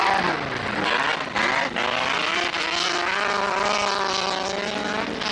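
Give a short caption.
Several autocross race car engines revving and running on the track, their pitch rising and falling as they accelerate and lift off, over a steady low drone.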